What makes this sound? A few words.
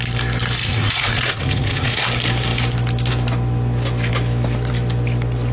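card wrapper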